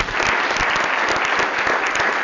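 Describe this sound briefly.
Legislators in a large chamber applauding.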